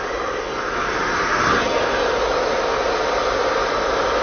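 Hand-held hair dryer with a diffuser attachment running steadily, growing a little louder over the first second or two.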